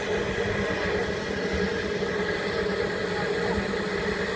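Narrow-gauge locomotive standing idle at the platform, giving a steady, even engine hum.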